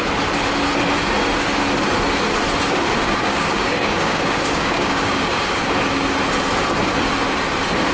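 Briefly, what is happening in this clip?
Aoimori Railway 701 series electric train running at speed, heard from inside the car: a steady rumble of wheels on the rails with frequent short clicks and a faint hum.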